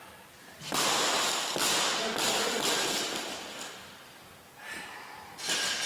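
Loaded barbell with rubber bumper plates dropped from overhead onto a rubber gym floor. One heavy thud lands about a second in, then the bar bounces three times, each bounce smaller.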